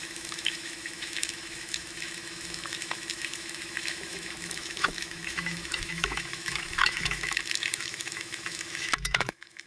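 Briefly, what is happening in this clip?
Underwater sound picked up through a GoPro's waterproof housing on a fishing line: a faint steady hiss with a thin low hum.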